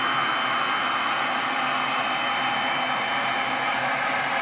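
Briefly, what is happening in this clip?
Handheld heat gun running steadily, its fan blowing hot air over wet epoxy resin to pop surface air bubbles.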